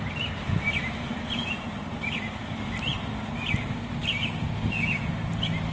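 A small animal's short, high chirp, repeated about every two-thirds of a second, some ten times, over a low steady hum.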